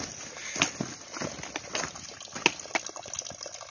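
Water from a small spring pipe trickling into a shallow rocky pool, a steady splashing hiss, with irregular footsteps clicking and crunching over loose stones.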